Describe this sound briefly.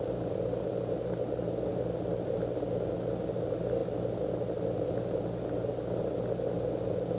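Steady low hum with a faint hiss, unchanging: the room tone of a quiet room.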